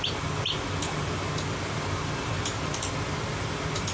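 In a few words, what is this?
chick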